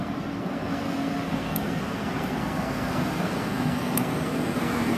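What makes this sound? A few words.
vehicle engine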